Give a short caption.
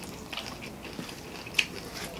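People chewing food up close, with soft crunches and small wet mouth clicks scattered through.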